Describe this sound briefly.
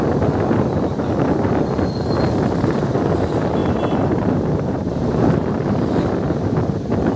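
Steady low rumble of motorcycle traffic and road noise, mixed with wind buffeting the microphone while moving along a busy street.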